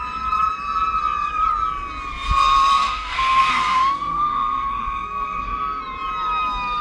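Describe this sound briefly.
DJI FPV drone's motors and propellers whining in flight, the pitch gliding up and down as the throttle changes.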